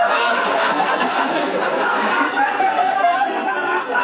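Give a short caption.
Live theatre audience laughing, a dense, loud, sustained laugh.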